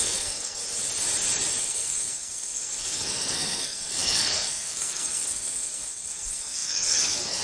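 King cobra hissing: a long, breathy hiss that swells and eases, loudest about four seconds in and again about six and a half seconds in.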